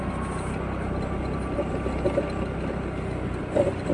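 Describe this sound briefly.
Steady engine drone of a moving two-wheeler with road and wind noise, holding at an even level throughout.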